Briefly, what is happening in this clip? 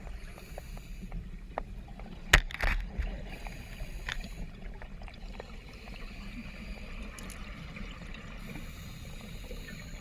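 Scuba diver breathing through a regulator underwater.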